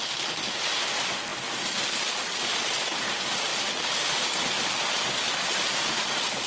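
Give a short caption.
Heavy rain hitting a car's windshield and roof, heard from inside the car.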